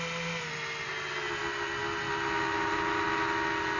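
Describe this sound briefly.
Motors and propellers of a 5-inch FPV quadcopter whining in flight, the pitch swelling up and back down several times with the throttle.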